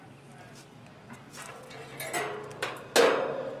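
Handling noise from a plastic clamp meter being picked up: scattered clicks and knocks, then a louder scrape about three seconds in.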